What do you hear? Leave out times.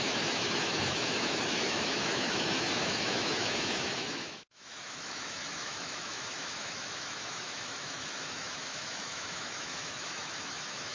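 Steady rushing roar of falling water, heavy rain and waterfall together.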